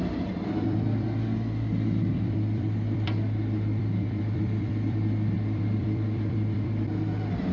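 Rayco stump grinder's engine running at a steady pitch, without the loud grinding of the cutter wheel. A single faint click comes about three seconds in, and near the end the engine note wavers and changes pitch.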